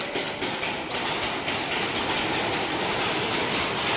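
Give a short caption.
Paintball markers firing: a single shot.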